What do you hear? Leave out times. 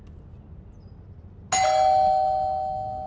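A short soft thump.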